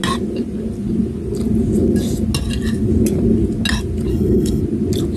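Metal spoon and fork clinking and scraping against a ceramic plate of fried rice, with several sharp clinks, over a steady low rumble in the background.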